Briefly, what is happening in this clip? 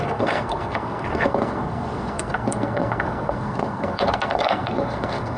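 Irregular small clicks and clinks of hands refitting the plastic face onto a Sta-Rite Dura-Jet spa pump housing and putting its bolts back in.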